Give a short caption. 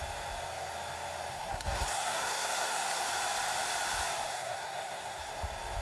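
Hand-held hair dryer blowing steadily, drying a glued decoupage motif.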